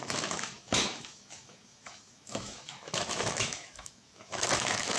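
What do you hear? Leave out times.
Clear plastic bag crinkling as it is handled and opened to get slime out, in bouts with short quiet gaps.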